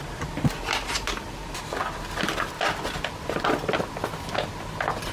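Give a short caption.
Handling of ration food pouches: quiet, intermittent rustling of plastic and foil packaging with scattered sharp clicks and taps.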